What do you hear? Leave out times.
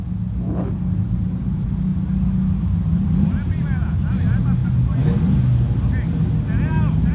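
Supercharged 5.4 L V8 of a Ford SVT Lightning pickup launching hard down a drag strip.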